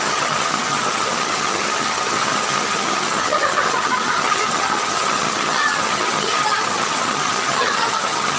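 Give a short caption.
A steady, loud hiss with a constant high-pitched hum running through it, with faint voices talking now and then underneath.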